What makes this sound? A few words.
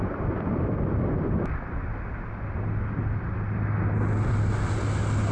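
waves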